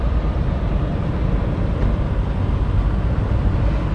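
Semi-truck diesel engine running steadily as the truck rolls slowly across a parking lot, a constant low, even noise.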